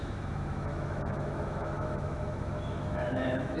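Steady low mechanical hum with a few fixed low tones under an even background noise, unchanging throughout. A short voice comes in near the end.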